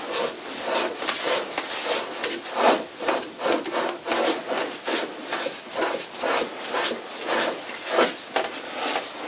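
A lathe chuck being spun by hand onto the lathe spindle's lightly oiled, slightly damaged thread: a faint, irregular string of short metal-on-metal rubbing and scraping strokes, a few a second, as the threads turn and the hand regrips.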